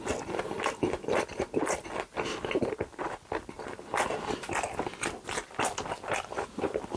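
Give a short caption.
Close-miked chewing of a mouthful of steak: a steady run of wet mouth noises with many sharp, irregular clicks.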